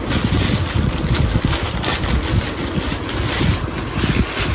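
Clear plastic packaging bag crinkling and rustling as a cotton top is pulled out of it and laid down, in short irregular crackles, over a steady low rumbling noise like wind on the microphone.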